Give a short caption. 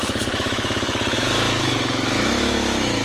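Husqvarna dirt bike engine running at low speed.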